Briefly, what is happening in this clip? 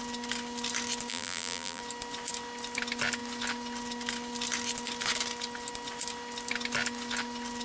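Blue masking tape being pulled off its roll and wrapped by hand, a run of small irregular crackles and clicks, over a steady hum.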